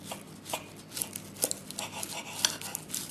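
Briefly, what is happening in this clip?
Knife and fork cutting into a baked puff-pastry chicken pie.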